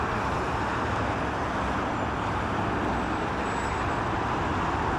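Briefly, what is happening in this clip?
Jet airliner departing under takeoff power.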